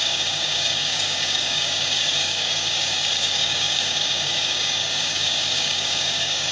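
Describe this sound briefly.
Steady machine noise in the background: an even, unbroken drone with a low hum under it.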